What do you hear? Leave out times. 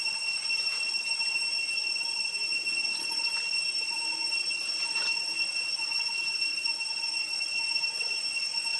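Insects droning in forest, with a steady high-pitched tone that holds without a break.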